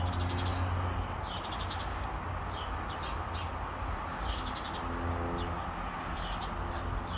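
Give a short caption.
Birds chirping over and over in the background, over a steady low outdoor rumble with a faint intermittent hum.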